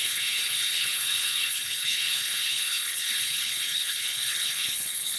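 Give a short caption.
Cole rear bicycle hub freewheeling in a truing stand: the freehub pawls ratchet in a loud, steady, high-pitched buzz as the wheel coasts.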